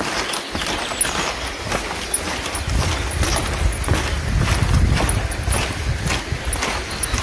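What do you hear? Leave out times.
Footsteps on the wooden plank deck of a suspension footbridge, an even run of knocks and clicks.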